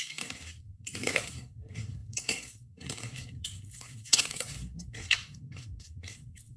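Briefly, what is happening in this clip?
Close-up crunching of a dense white kerupuk cracker being bitten and chewed.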